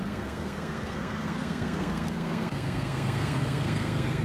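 Road traffic and a vehicle engine: a steady running hum with a low drone that drops slightly in pitch near the middle.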